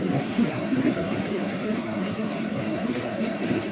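Steady low rumble inside an R68 subway car as the train runs along the track.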